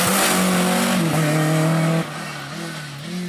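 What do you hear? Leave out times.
Renault Clio RS Cup race car's four-cylinder engine revving hard and falling back over and over as the car brakes and accelerates through cone chicanes.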